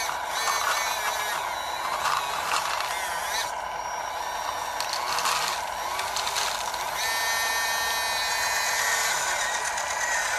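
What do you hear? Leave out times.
Hydraulic pump of a radio-controlled Bruder CAT 325D model excavator running steadily, with a whine rising over it in stretches as the valves work the boom, stick and bucket.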